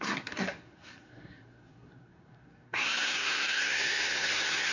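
A couple of knocks, then about three seconds in an electric mini chopper's motor starts with a brief rising whine and runs steadily, chopping steamed broccoli.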